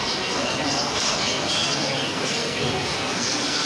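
Small birds chirping repeatedly over a steady background hiss.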